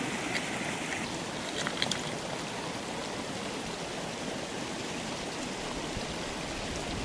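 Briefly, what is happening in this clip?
Steady rush of rain runoff flowing across a washed-out gravel road, mixed with falling rain.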